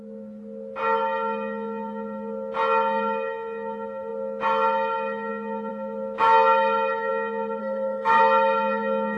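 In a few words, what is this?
church bell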